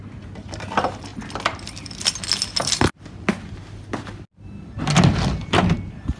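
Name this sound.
keys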